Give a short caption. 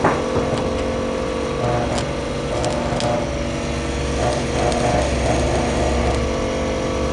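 Portable welding machine running with a steady hum.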